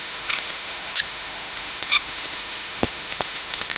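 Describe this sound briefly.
Scattered light clicks and metallic taps in irregular clusters, from clutch parts (pressure plate and disc) being handled and fitted against the flywheel.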